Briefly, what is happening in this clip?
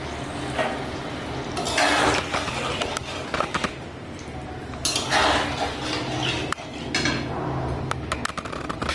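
A metal spatula scraping and clinking against a metal kadai as ridge gourd and potato pieces in hot water are stirred.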